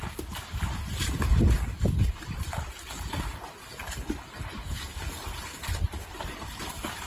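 Wind buffeting the microphone in uneven low gusts, strongest about one and a half seconds in.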